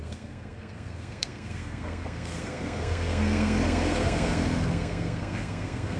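A motor vehicle engine running, growing louder about halfway through and again near the end, with a single sharp click about one and a half seconds in.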